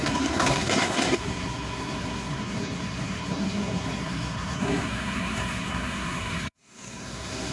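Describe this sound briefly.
Flatbed tow truck's engine running steadily while its hydraulic bed and winch load the wrecked car.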